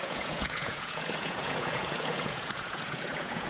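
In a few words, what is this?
stream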